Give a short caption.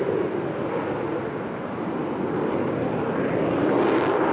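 Jet noise from an F-35A Lightning II's single Pratt & Whitney F135 turbofan as the fighter flies a display overhead, its afterburner lit.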